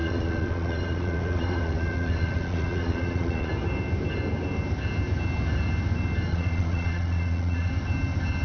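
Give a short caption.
Amtrak GE Genesis diesel-electric locomotive rolling slowly toward the listener at the head of a passenger train: a steady low diesel engine rumble with a steady high whine over it.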